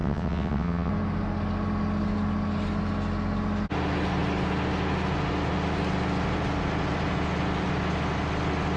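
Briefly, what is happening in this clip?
Case IH 2290 tractor's diesel engine running steadily under load, pulling a chisel plow through hard, dry ground.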